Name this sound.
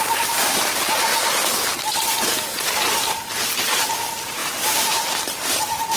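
bird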